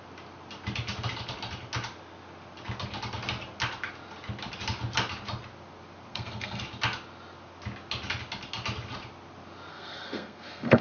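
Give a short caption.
Typing on a computer keyboard in irregular bursts with short pauses, entering a list of team names into a list randomizer.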